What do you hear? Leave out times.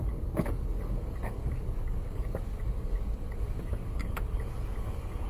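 Car cabin noise picked up by a dash camera: low engine and road rumble as the car slows to a stop, fading to a quieter idle.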